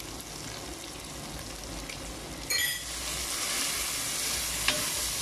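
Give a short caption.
Adobo meat sautéing with onion, garlic and tomato in a stainless steel pot.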